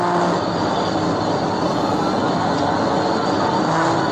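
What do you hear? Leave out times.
Steady loud road, wind and engine noise inside a police cruiser running at about 120–130 mph in pursuit.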